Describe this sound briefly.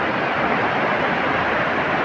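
Shallow rocky river rushing over rapids: a steady noise of white water.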